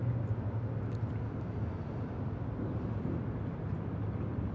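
Steady low rumble of outdoor background noise, with a low hum that is strongest at the start and eases after about a second.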